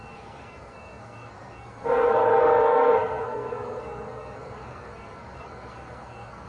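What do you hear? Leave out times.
Approaching diesel locomotive's air horn.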